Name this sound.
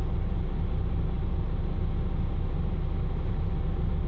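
bus engine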